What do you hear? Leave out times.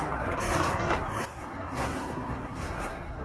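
Road traffic passing.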